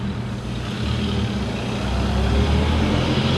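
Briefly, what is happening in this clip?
A vintage car's engine running with a low, steady rumble that grows gradually louder.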